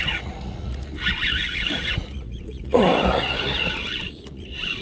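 Spinning reel being cranked in short bursts while fighting a hooked bass, its gears whirring. About three seconds in, a louder sound slides downward in pitch.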